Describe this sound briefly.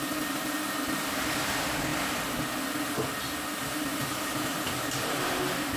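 Steady mechanical hum of tyre-shop machinery running, with a few light knocks as a wheel is handled.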